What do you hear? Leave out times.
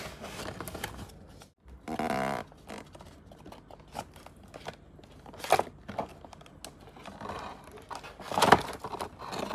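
Hands taking a toy dinosaur out of its cardboard and plastic packaging: scattered sharp clicks and scrapes, with longer stretches of rustling.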